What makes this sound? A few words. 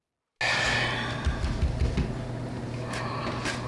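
room tone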